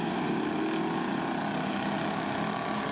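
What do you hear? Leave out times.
A pack of Strictly Stock dirt-track stock cars racing, several engines running hard at once. Their overlapping engine notes rise and fall as the cars accelerate and lift for the turns.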